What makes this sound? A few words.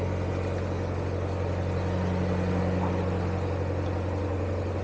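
boat engine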